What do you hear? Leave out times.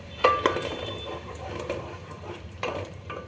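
A flat spatula stirring and scraping thick tomato puree in a metal pot, just added to fried onion paste. It knocks against the pot a few times.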